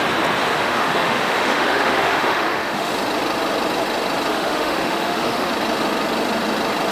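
Steady road traffic noise, an even hiss of vehicles going by. The upper hiss thins about two and a half seconds in.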